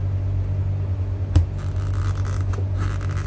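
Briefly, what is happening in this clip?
Exacto knife blade scraping and cutting at the plastic cable holder on a battery-pack housing.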